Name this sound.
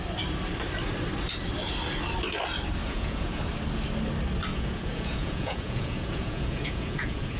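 spatula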